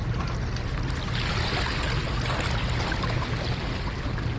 cologne, rodenkirchen, at the rhine
at the rhine water, children playing aside
soundmap nrw: social ambiences/ listen to the people in & outdoor topographic field recordings